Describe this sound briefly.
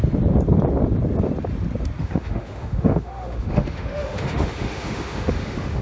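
Street sound heard on a phone microphone while walking: passing traffic under the constant rumble and buffeting of wind on the microphone.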